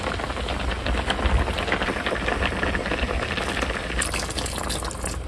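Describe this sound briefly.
Peach slices in sugar syrup boiling in a pan, the syrup bubbling and crackling steadily.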